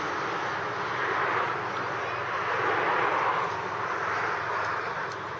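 Steady rushing noise of road traffic on the highway alongside the bridge, swelling slightly and easing as vehicles pass.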